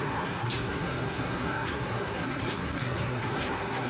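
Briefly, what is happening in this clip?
Wet chewing and mouth sounds of a person eating, with scattered short clicks and smacks over a steady low hum.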